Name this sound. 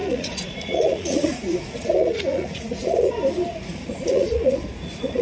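pigeon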